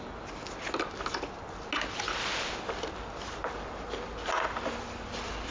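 Scattered sharp clicks and light knocks, the loudest about one and a half and four and a half seconds in, with a brief rustle, from gloved hands unclipping connectors, clips and hoses around an engine's intake manifold.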